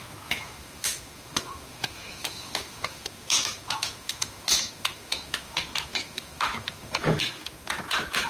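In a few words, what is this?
face slapping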